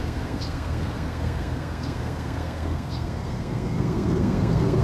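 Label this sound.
outboard motor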